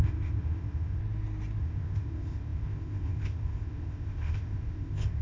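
Coloured pencil rubbing on paper in light, irregular strokes, over a low steady hum.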